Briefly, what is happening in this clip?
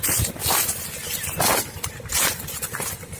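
Irregular crunching and rustling of dry leaf litter and cashew branches, the sound of someone walking through an orchard and pushing past foliage.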